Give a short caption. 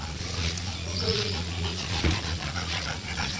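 Dogs panting, with a few faint short whimpers.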